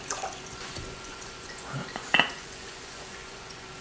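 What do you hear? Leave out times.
Vodka poured slowly from a glass bottle into a glass jar packed with cut mandarin and kiwi: a faint trickle soaking into the fruit.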